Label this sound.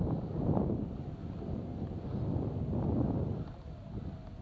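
wind noise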